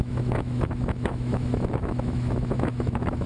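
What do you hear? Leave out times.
Wakeboard tow boat's engine running steadily at towing speed.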